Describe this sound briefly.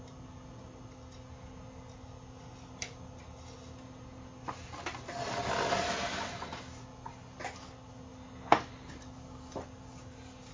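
Handling noise on a workbench.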